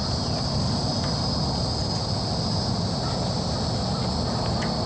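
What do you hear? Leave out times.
Steady high-pitched chorus of outdoor insects, crickets, running evenly over a low background rumble.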